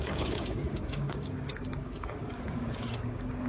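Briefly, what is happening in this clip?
Rose-ringed parakeets cracking seeds and pecking at grain on concrete: a steady run of irregular sharp clicks and taps.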